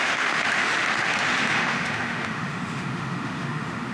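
Audience applause dying away: a dense patter of clapping that fades out over about two seconds, leaving low, steady crowd noise.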